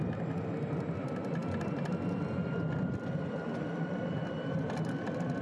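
Club Car Precedent golf cart driving on pavement and picking up speed: steady road and wind noise with a faint whine that rises slowly in pitch. A few light clicks or rattles come near the end.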